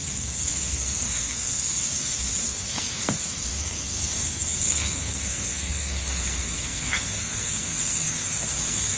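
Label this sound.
hose spray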